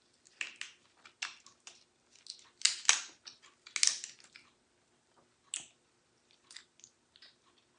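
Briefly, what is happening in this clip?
Close-up chewing of lobster tail meat, with scattered crackles and wet smacks.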